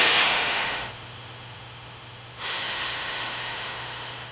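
A man breathing out hard through a held deep groin stretch: a strong exhale right at the start that fades over about a second, then a second, longer and softer exhale about two and a half seconds in. The breathing shows the strain of holding the stretch.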